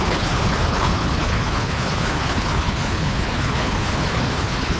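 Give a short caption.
Ocean surf breaking and washing up a beach.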